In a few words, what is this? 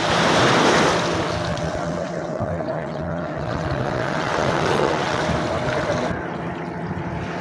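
sea waves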